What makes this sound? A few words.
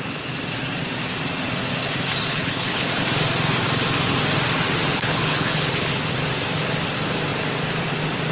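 vehicle engine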